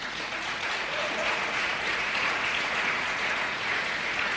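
Congregation applauding, a steady clatter of many hands that swells just before and holds at an even level.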